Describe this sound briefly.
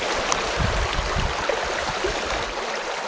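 Shallow stream running over stones: a steady rush of water.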